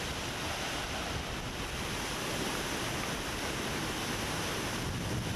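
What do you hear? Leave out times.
Thunderstorm downburst: a steady, loud rush of wind-driven torrential rain, with gusts buffeting the microphone in a low rumble.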